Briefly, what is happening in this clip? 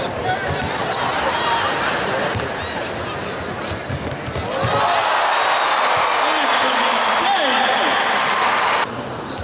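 Arena crowd cheering in three loud surges, with quieter stretches between in which a basketball bounces on the court.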